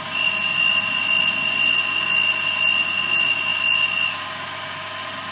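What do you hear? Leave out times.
Jouef X 72500 model diesel railcar standing still with a steady idling engine hum.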